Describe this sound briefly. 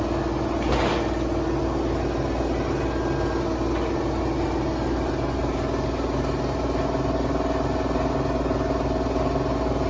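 A steady low mechanical hum.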